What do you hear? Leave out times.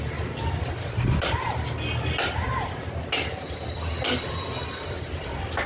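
A knife chopping sugarcane.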